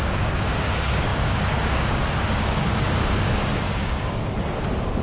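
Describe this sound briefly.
Wind rushing over the microphone on a moving boat, with water rushing past and a steady low rumble.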